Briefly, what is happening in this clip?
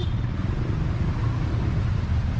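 Steady city street traffic noise, a low rumble of passing motor vehicles.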